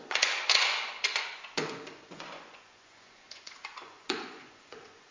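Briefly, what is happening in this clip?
Scattered metallic clicks, taps and short scrapes as steel parts of a homemade power-file (belt-sander) attachment are handled and fitted onto an angle grinder's gearhead.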